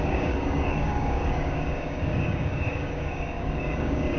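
Steady low rumble with faint steady hums above it.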